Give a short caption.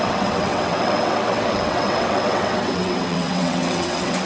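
Sanitaire upright vacuum cleaner running steadily, a low motor hum under a rushing hiss of air.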